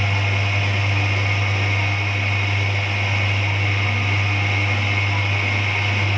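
Fabric roll cutting machine running: its electric motor hums steadily while the spunbond fabric roll spins against a blade pressed into it, with an even hiss from the cutting.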